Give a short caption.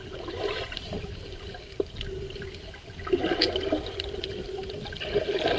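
Underwater water noise: muffled, uneven sloshing and gurgling surges with a steady low hum, broken by a few sharp clicks.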